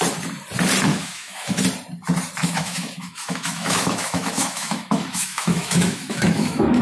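Footsteps of someone walking in slippers, a series of irregular light slaps and shuffles on the floor.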